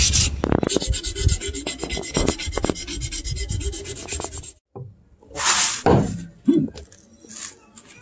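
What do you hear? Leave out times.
Sandpaper rubbed by hand along a wooden axe handle.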